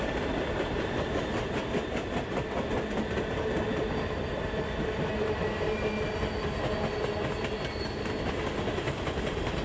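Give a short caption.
A long train of steel coal hopper cars rolling past, the wheels clattering steadily over the rail joints, with faint wheel squeal now and then.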